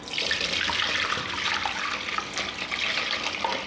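Vinegar-and-water marinade being poured from a large pot through a mesh strainer into a bowl: a steady splashing trickle that starts about a quarter second in, with small ticks scattered through it.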